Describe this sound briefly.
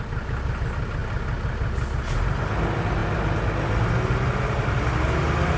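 Heavy earthmoving machine's diesel engine running loud.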